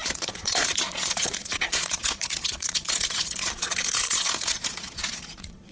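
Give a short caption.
A small cardboard blind box being torn open and handled by hand: crinkling, tearing and rustling of thin card and paper.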